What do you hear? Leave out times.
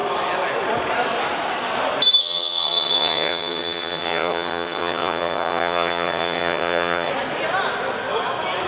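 Indistinct chatter of many voices echoing in a large gymnasium, with basketballs bouncing on the court.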